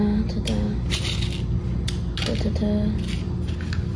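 Light clicks, taps and rustles of small plastic pieces and paper being handled on a stone countertop, with a few short hummed voice sounds.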